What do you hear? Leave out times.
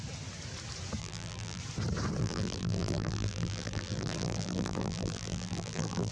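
Steady rain with wind buffeting the microphone.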